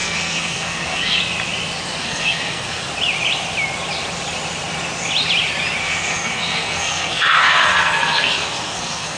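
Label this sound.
turkey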